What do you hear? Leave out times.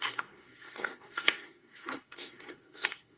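Fabric scissors cutting thick coat fabric along a pinned paper pattern: a series of irregular, crisp snips.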